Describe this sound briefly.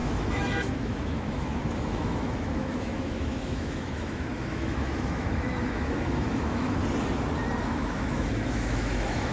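Steady road traffic noise: a low rumble of cars passing.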